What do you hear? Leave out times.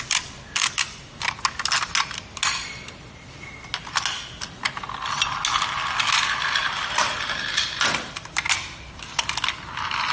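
Plastic press-and-go friction toy cars being pressed and set rolling on a hard stone floor.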